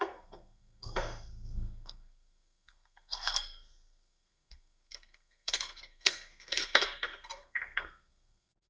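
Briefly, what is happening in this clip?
Light metal clicks and clinks in several short clusters as bolts and bearing caps are handled and set down on the bottom end of a BMW N47 engine.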